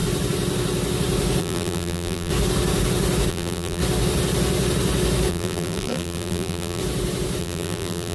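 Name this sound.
impact wrench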